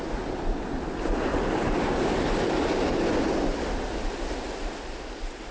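Surf breaking and washing up a sandy beach, with wind buffeting the microphone. The wash swells about one and a half to two and a half seconds in and fades toward the end.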